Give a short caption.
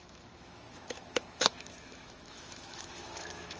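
Fillet knife cutting through the side of a large cubera snapper on a fish-cleaning table.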